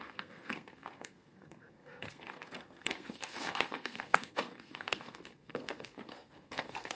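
Glossy magazine and crinkly paper being handled and shuffled, rustling and crinkling unevenly. Quieter for a moment, then louder from about two and a half seconds in.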